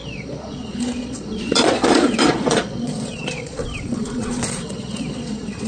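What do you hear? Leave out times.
Metal tools and small engine parts clinking and tapping as they are handled.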